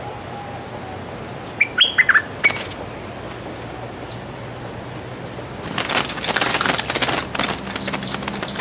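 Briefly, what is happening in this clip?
Stripe-throated bulbuls.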